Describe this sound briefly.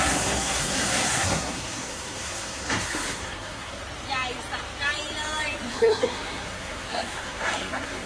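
A long, loud hissing from the glass-sided car-delivery truck.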